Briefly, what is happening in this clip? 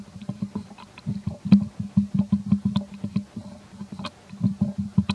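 A baby long-tailed macaque nursing against its mother.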